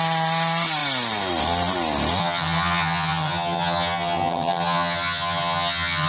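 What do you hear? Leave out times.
Two-stroke chainsaw cutting a teak log. The engine holds a steady note under load in the cut.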